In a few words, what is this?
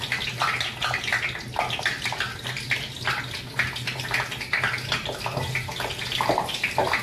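frying pork rinds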